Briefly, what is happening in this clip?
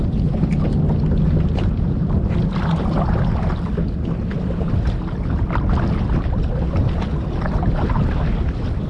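Wind buffeting the microphone over water sloshing and splashing around a paddle kayak as it is paddled.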